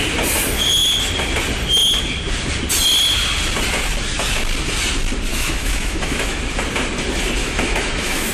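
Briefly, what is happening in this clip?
Container freight train rolling past, its wagons clattering over the rail joints, with short high wheel squeals now and then.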